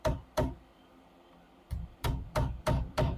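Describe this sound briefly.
Hammer driving 2-inch nails into a wooden brace of a table frame.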